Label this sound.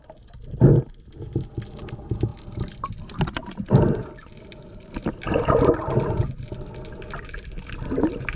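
water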